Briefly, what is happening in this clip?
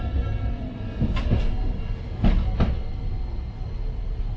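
Toden Arakawa Line tram running along the track, heard from inside the car: a steady low rumble with a few sharp clacks of the wheels now and then and a faint whine.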